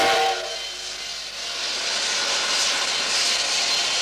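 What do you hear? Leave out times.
Steady hissing noise.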